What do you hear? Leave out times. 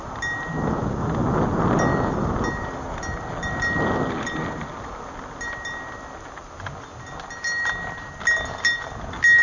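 Bicycle ride heard from a helmet camera.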